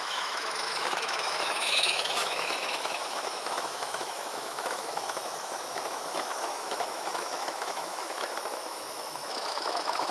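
Model steam trains running close past on the track: a continuous fine rattle of small wheels over the rails, with a steady hiss, briefly louder about one and a half seconds in.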